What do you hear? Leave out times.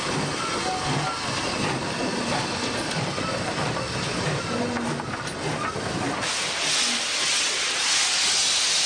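GWR pannier tank steam locomotive and its coaches moving slowly past: engine and wheel noise.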